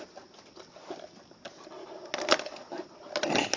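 A large Volga Wolfhound (wolfdog cross) chewing a whole frozen, unplucked chicken. Scattered small crackles are followed by one sharp crunch about two seconds in and a quick run of crunches near the end.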